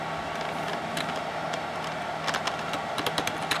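A few scattered keystrokes on a computer keyboard, most of them in the second half, over a steady background hum.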